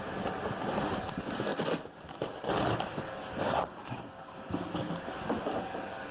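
Cardboard boxes being handled and opened: rustling and scraping of cardboard and packing paper, with a few sharp knocks about one and a half, two and a half and three and a half seconds in.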